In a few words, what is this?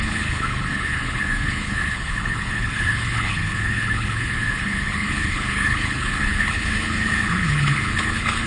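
ATV engine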